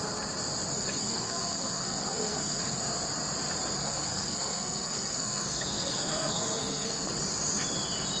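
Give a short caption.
Steady, high-pitched insect chorus, a continuous shrill drone on two pitches.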